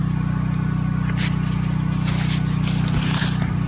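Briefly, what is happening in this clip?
A steady low machine hum, like an engine running.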